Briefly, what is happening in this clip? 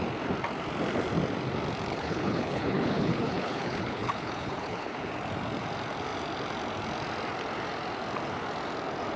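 Steady outdoor background noise with a faint hum, like distant engines or machinery; nothing stands out.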